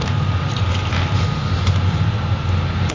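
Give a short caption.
A steady low hum throughout, over small scattered clicks and scratches of fingers and a plastic pry tool working at a laptop's adhesive-held Wi-Fi antenna cables and ribbon cables.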